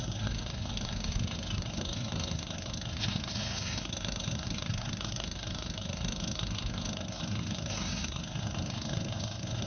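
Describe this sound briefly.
Small engine running steadily at one speed, with a few short knocks.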